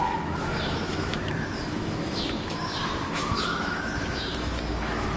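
Small birds chirping over and over, short falling chirps a few times a second, above a steady low street rumble.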